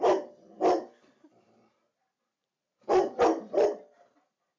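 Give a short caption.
Black labrador barking loudly in short volleys.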